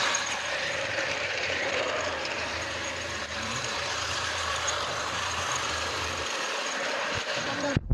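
Toy Shinkansen bullet train running around its plastic track: a steady mechanical whirr. Near the end, a few dull thumps.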